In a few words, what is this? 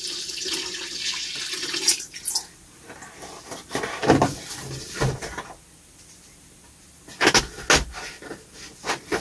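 pouring water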